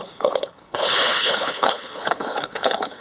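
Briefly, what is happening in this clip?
Clicks, knocks and scraping of toy trains being pushed by hand along a toy railway track.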